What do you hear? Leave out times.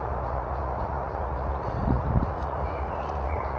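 Small birds chirping at scattered moments over a steady rushing background noise.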